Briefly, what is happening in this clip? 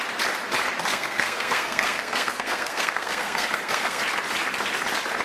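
A crowd applauding.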